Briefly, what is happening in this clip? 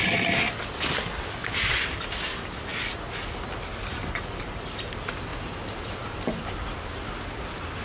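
Tableware clattering.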